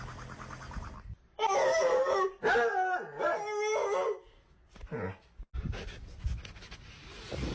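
A dog howling and whining in two long, loud calls with wavering pitch, starting about one and a half seconds in, with quieter noise before and after.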